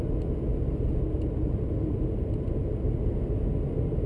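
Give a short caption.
Car driving at steady speed, heard from inside the cabin: an even low rumble of engine and road noise.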